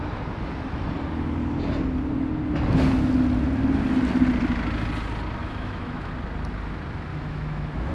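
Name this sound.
bus traffic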